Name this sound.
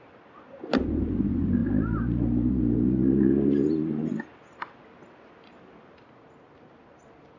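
camera zoom motor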